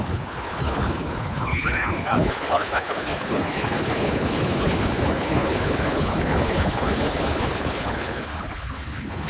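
Ocean surf breaking and washing up the shore in a steady rush, with wind buffeting the microphone. Brief high-pitched voices cry out about two to three seconds in.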